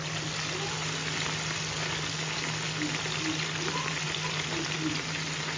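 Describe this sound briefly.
Whole fish deep-frying in a pan of hot oil: a steady crackling sizzle of bubbling oil, with a low steady hum underneath.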